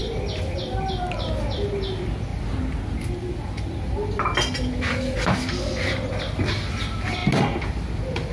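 Kitchen dishes and utensils clinking, with a few light knocks from about halfway through and one sharp clack near the end. Early on a bird chirps about seven times in a quick, even series.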